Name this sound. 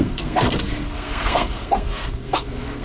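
landing net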